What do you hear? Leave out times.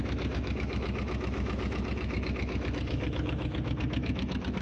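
Fishing boat's engine running steadily under way, with a fast, even knocking beat.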